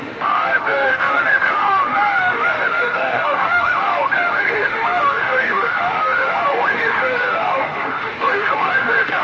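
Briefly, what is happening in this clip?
Distorted, unintelligible voices of other stations received through a Galaxy CB radio's speaker on channel 28. The speech warbles and wavers over a steady hiss and a low hum from the radio.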